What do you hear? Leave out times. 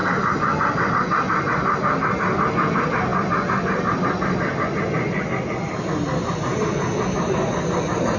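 Steady background noise of a model railway exhibition hall.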